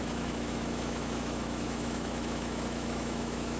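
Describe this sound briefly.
Woodland Mills HM130MAX bandsaw mill's engine running steadily under load as the power head feeds the blade along through a log.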